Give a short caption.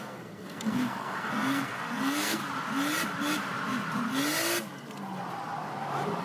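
Toyota Chaser JZX100's straight-six engine, heard from inside the cabin, revving up and dropping back over and over.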